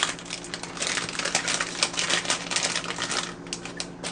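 Foil-lined HeroClix booster pack crinkling and crackling as it is torn open by hand and its contents pulled out. The crinkling dies down about three and a half seconds in.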